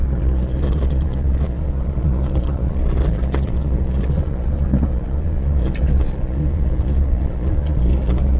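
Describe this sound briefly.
A vehicle driving over a rough, rutted dirt road: a steady low rumble with frequent short knocks and rattles from the bumps.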